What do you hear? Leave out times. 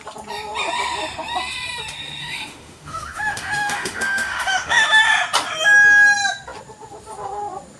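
Several caged Boston Roundhead gamecocks crowing one after another, with clucking in between.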